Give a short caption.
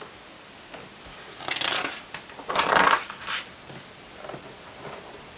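Page of a hardback photo album turned by hand.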